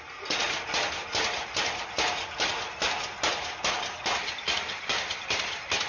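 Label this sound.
power hammer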